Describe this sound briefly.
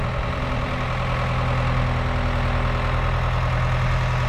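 Heavy diesel engine running steadily at low revs, an even low drone with no revving.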